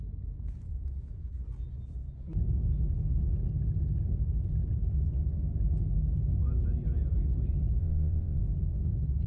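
Steady low rumble of a small car's engine and tyres heard from inside the cabin while driving, stepping up markedly louder about two and a half seconds in and then holding steady.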